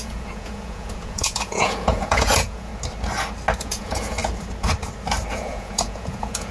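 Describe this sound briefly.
Scattered small clicks and scrapes of 3D-printed plastic parts and fine-nose pliers as a snug retaining pin is squeezed into the toy cement mixer's stand.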